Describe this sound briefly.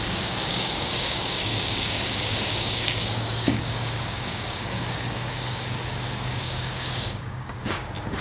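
Tamiya aerosol spray-paint can being shaken.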